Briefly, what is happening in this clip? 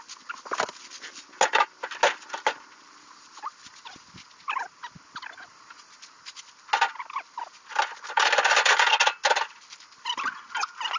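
Scrap sheet-metal panels being handled and stacked onto a tractor's front loader bucket: irregular clanks and rattles of thin metal, with a denser stretch of clattering a little after the two-thirds mark.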